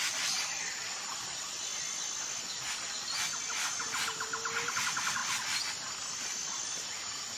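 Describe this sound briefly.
Outdoor nature ambience: birds calling and trilling over a steady chorus of insects.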